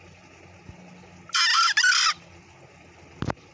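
Green junglefowl cock crowing once, a hoarse two-part call about one and a half seconds in. A single sharp knock follows about a second later.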